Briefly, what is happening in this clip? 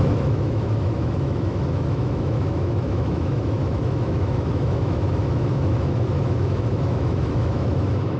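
Loud, steady test noise played into an acoustic lab's reverberation room for a sound transmission (STC) test. It is a rushing hiss, heaviest in the low end.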